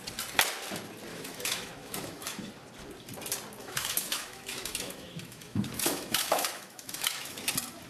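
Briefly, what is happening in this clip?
Armoured combat with rattan swords: irregular sharp clacks and knocks of sword blows landing on steel helmets, plate armour and a wooden shield.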